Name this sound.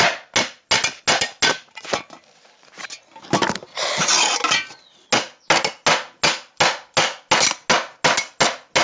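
hammer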